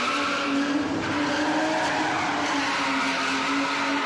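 BMW E30 325iS's M20 straight-six held at high revs while the car spins, rear tyres squealing and spinning against the tarmac. The engine note stays steady, dipping only slightly about a second in.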